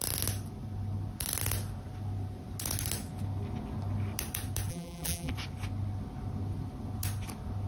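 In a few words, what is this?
watch bezel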